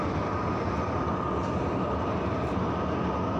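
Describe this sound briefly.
Steady, loud train noise on a railway platform: a continuous rumbling hum with a steady high whine over it, unchanging throughout.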